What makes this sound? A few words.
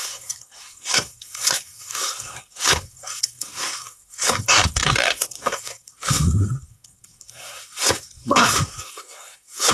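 harvesting chisel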